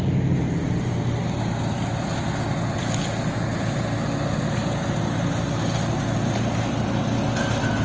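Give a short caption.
Bizon Sampo combine harvester with hydrostatic drive running at work: a steady diesel engine and machinery drone.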